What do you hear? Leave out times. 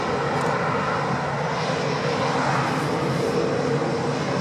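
Swiss Airbus A319's twin CFM56 turbofan engines running at low taxi power as the airliner rolls slowly, a steady, even jet noise with a constant hum and no spool-up.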